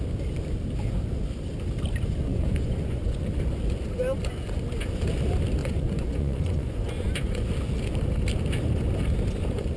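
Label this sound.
wind noise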